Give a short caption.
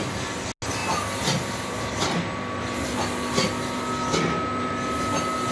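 Automatic pneumatic ice cream cup filling machine running.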